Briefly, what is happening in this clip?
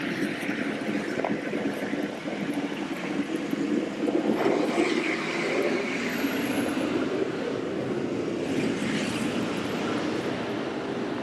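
Lead diesel-electric locomotives of a Union Pacific intermodal train running as they approach, a steady low rumble.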